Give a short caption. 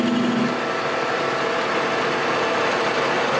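Metal lathe running and turning a bright mild steel bar, a steady machine whine made of several tones under the noise of the cut.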